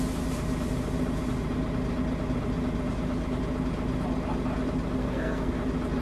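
Volvo Olympian double-decker bus's diesel engine idling steadily, heard from inside the upper deck, with a constant low hum.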